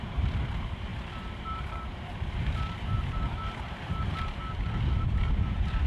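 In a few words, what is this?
backup alarm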